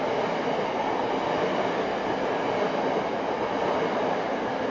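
Wellington Matangi electric multiple unit, two coupled sets, running through a station at speed without stopping: a steady rush of wheels on rail that eases off near the end as the last car goes by.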